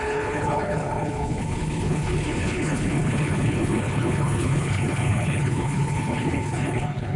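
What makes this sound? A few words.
railroad crossing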